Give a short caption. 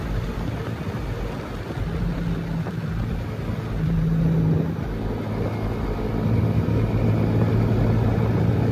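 Motorcycle engine running under way, its pitch shifting up and down several times with the throttle, over a steady rushing noise.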